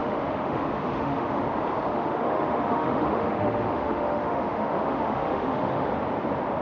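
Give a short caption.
City street traffic.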